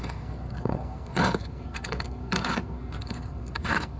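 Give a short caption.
A jagged piece of rusty sheet metal scraped again and again against a leather motocross boot to scuff it.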